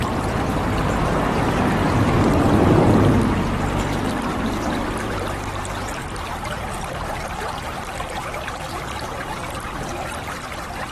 Villiers-le-Morhier, France - Drouette river
The Drouette river flowing quietly during a beautiful cold winter day.